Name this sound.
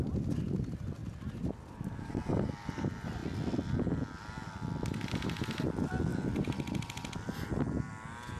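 airsoft gun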